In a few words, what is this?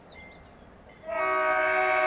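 train horn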